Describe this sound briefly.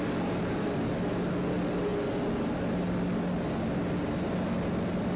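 Plastic film crusher on a PE film washing line running steadily and loudly as it shreds wet PE film, a continuous machine drone with a steady low hum.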